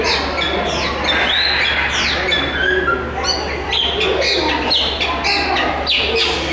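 A chorus of many small birds chirping and calling at once: a dense run of quick, falling chirps overlapping one another.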